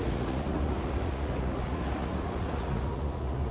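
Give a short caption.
Wind buffeting the microphone over the steady wash of sea waves against a fishing boat's hull.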